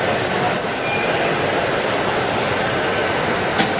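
Gas-fired glory hole and furnace burners of a glassblowing studio running with a steady, even roar.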